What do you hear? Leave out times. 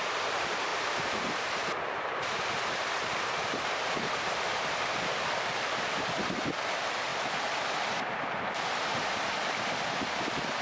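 Steady rushing of wind and water by the sea, with wind blowing across the microphone.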